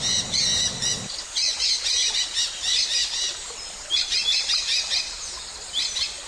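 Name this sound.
birds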